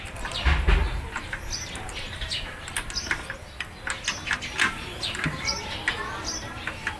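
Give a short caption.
Birds chirping in the background, with scattered light metallic clicks and taps as parts are handled and fitted on an engine cylinder head.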